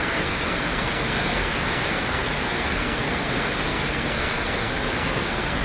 十分瀑布, Pingxi District, New Taipei City - Waterfall
New Taipei City, Taiwan, November 2012